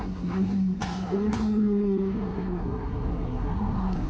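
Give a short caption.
Toyota Corolla's stock 4A-FE 1.6-litre four-cylinder engine, heard from inside the cabin.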